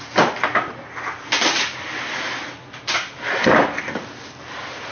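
A cardboard box being opened and a foam carry case slid out of it: scraping of cardboard against foam and a run of knocks, the loudest a thump a little past halfway.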